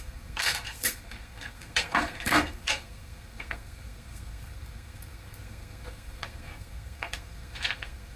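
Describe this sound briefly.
Small clicks and snips of a plastic pom-pom maker and scissors being handled while wool is wound and cut.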